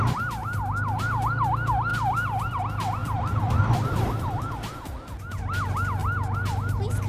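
Fire truck siren in a fast yelp, sweeping up and down about three times a second over a low engine rumble; the siren dips briefly about halfway through, then picks up again.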